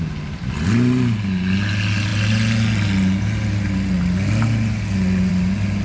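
A vehicle engine running at a steady low pitch, revved briefly about half a second in, with its tone changing near the end.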